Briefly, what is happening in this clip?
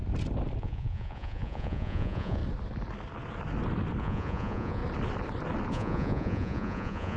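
Wind buffeting the microphone over the rolling of a Onewheel GT-S tyre on loose dirt.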